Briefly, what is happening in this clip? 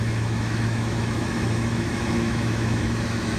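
Cockpit of a Beechcraft King Air 200: the twin turboprop engines and propellers give a steady drone on final approach.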